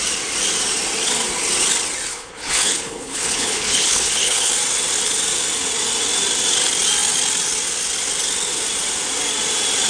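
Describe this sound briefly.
Electric motor of a radio-controlled model car whining, with tyre noise on concrete.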